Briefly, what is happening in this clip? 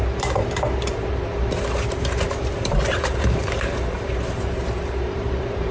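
Irregular light clicks and taps as cucumber and onion slices are pushed through a canning funnel into a glass mason jar, the funnel and slices knocking against the glass. A faint steady hum runs underneath.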